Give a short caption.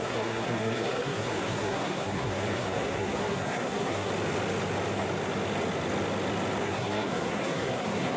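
Case tractor engine running steadily under load as it pulls a J.I. Case corn picker through standing corn, with the picker's gathering and elevator mechanism running alongside.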